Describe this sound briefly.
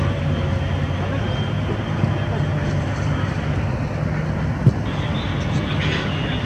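Football training ambience: a steady low rumble with scattered sharp thuds of a ball being kicked, and players' faint calls.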